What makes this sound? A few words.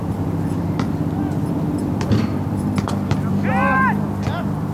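cricket bat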